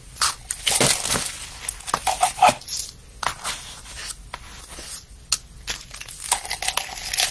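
Shiny gift shred crinkling and rustling as it is handled and stuffed into a clear ornament: a run of short, irregular crackles, the sharpest about a second in.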